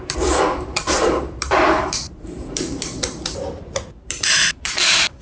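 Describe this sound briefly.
Small magnetic balls clicking and snapping together and scraping across the surface as strips of them are laid and pressed into place by hand, in quick irregular clusters of clicks.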